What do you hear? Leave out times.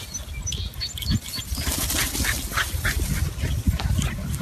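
Dogs making short vocal sounds as they run and play in long grass, mixed with grass rustling and low thumps of wind and handling on a phone microphone.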